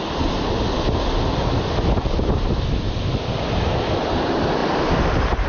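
Ocean surf breaking and washing in over a rocky shore, with wind buffeting the microphone.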